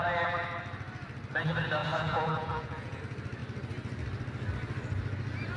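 A man's voice speaking Hindi in two stretches in the first half, over a steady low mechanical drone.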